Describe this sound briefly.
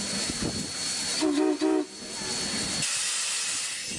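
Steam locomotive standing with steam hissing steadily.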